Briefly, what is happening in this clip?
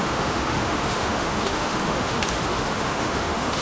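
Pouring rain, a steady even hiss with scattered sharp ticks of individual drops.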